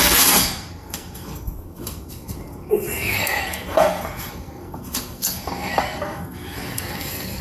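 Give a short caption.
Tools being handled: scattered clicks and clatter with a few short rasping, rubbing bursts.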